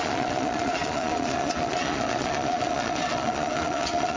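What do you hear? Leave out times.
Vertical-die centrifugal pellet mill running steadily while pressing bamboo sawdust into pellets: a constant mechanical drone with a steady whine over a dense rattling clatter.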